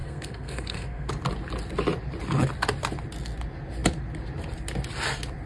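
Clear plastic cash envelope in a ring binder being handled: soft plastic rustling and scattered light clicks as bills are slid into the pocket and it is pressed shut.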